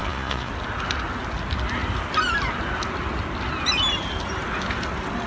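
Gulls calling: a quick run of calls about two seconds in and another short run about three and a half seconds in, over a steady low rumble.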